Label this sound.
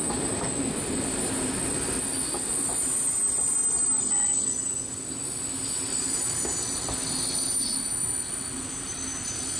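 train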